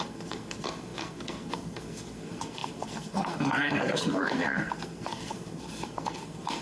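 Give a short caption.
Light clicks and taps of plastic paint cups and stir sticks being handled while acrylic paint is layered into the cups, scattered through the whole stretch.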